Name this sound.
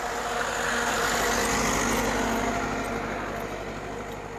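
vehicle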